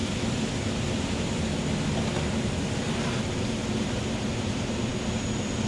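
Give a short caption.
Concrete mixer truck running steadily while it discharges wet concrete down its chute: an even engine and drum noise with a faint thin high whine.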